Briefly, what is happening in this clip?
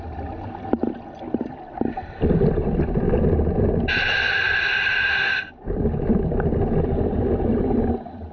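A scuba diver breathing underwater through a regulator. Several breaths come with pauses between them, each a loud rumble of exhaled bubbles, most ending with a sharp hiss from the regulator.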